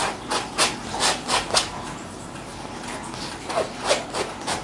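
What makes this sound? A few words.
paintbrush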